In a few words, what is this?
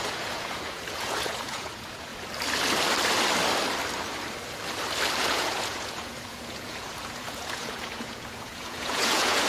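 waves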